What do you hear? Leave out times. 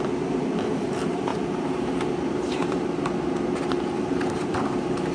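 Glossy yearbook pages being handled and turned, with soft paper rustles and scattered light clicks, over a steady low hum.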